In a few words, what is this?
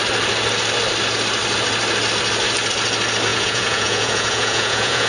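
combine harvester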